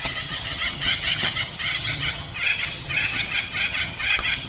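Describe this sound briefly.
A flock of birds calling overhead, taken for parrots.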